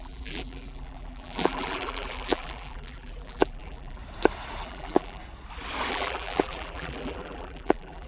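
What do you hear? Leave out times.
Large kitchen knife chopping lettuce, greens and tomato on a wooden cutting board.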